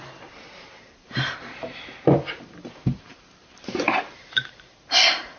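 Rummaging through a cluttered drawer: objects knocking and rattling, the loudest a sharp knock a little under two and a half seconds in. A short hiss comes near the end.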